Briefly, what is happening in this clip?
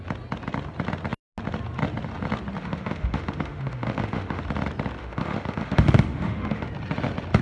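Fireworks display going off: a dense, continuous crackling and popping of many small bursts.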